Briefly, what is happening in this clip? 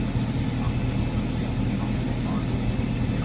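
Fendt Vario tractor engine running steadily at low working revs, about 1180 rpm, heard inside the cab while pulling a field sprayer at walking pace.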